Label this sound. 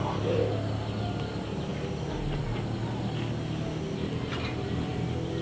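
rooster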